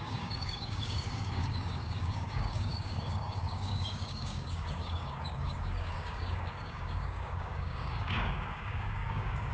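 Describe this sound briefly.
Shantui DH17C2 crawler bulldozer working: its diesel engine runs steadily under load while the steel tracks squeal and clank. A handful of sharp knocks of steel and rock come through.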